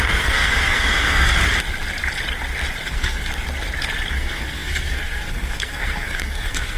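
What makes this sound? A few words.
kayak paddling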